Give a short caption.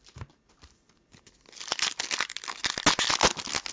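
Foil Donruss Optic football card pack wrapper crinkling in four bursts as hands work at tearing it open. It resists because the seam is facing the wrong way.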